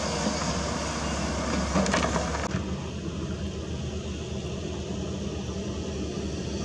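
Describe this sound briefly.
Loaded Toyota light dump trucks driving over a rutted dirt road: steady diesel engine noise with a few sharp knocks.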